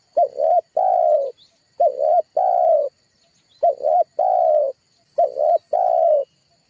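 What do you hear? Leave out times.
A dove cooing.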